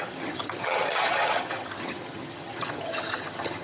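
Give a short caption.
A few faint clicks and scrapes of a small screwdriver driving a screw into the plastic rear mount of a Canon EF 50mm f/1.8 II lens, with fingers handling the lens body.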